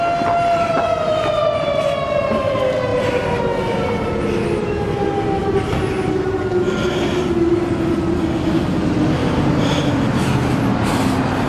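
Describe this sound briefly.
Federal Signal STH-10 civil defense siren sounding a steady single-tone wail.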